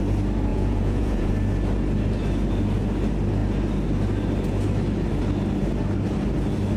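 Steady, loud rumble and low hum of commercial tumble dryers running, with clothes tumbling inside the drums.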